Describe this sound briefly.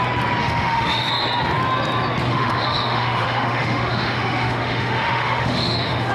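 Busy indoor volleyball-hall ambience: crowd and player chatter and calls, with volleyballs being struck and bouncing across several courts and a steady low hum under it all.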